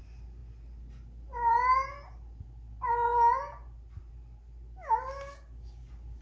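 Spayed female domestic cat giving three drawn-out meowing cries, the second the loudest and the last shorter, falling in pitch. These are the yowls of a cat calling for a mate, which the owners take for her being in heat.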